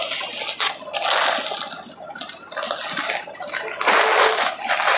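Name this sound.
plastic packaging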